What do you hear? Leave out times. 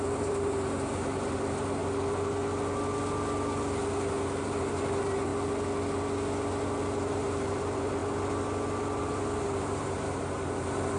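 Tractor-driven wheat thresher running steadily while threshing, a loud even mechanical drone with a hum that wavers slightly in pitch.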